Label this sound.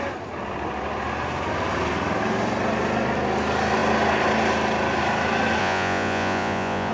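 truck engine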